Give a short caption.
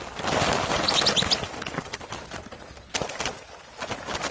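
Dozens of European goldfinches fluttering in a crowded crate, wings beating in irregular flurries, with a few brief high chirps.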